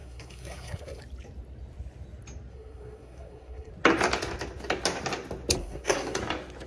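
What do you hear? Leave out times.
A baitcasting reel being wound in, with faint ticks over a steady low hum.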